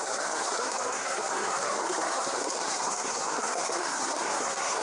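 Shallow, clear river flowing over a stony bed: a steady rushing of water.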